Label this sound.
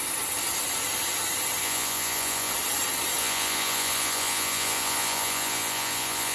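sawmill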